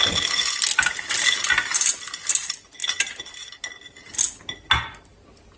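Peanuts, roasted chana and coconut pieces pouring from a bowl and rattling into a steel mixer-grinder jar in a dense clatter for about three seconds, followed by a few separate clinks.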